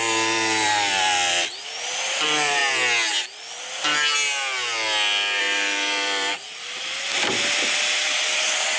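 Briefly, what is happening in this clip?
Angle grinder with an abrasive disc cutting away excess thermoformed acrylic, the disc rasping on the plastic.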